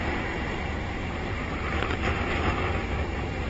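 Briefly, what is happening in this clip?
Riding noise from a bicycle on a tarmac road.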